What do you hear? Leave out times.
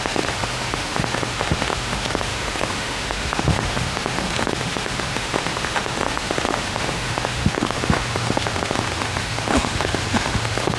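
Steady rain falling on foliage and pond water, a continuous hiss dotted with the taps of single drops.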